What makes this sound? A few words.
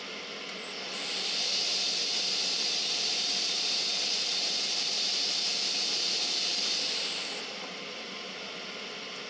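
lathe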